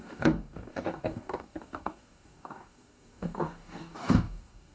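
Packaging rustling and knocking as a motorcycle helmet in its white bag is lifted out of its box, with two louder knocks, about half a second in and about four seconds in.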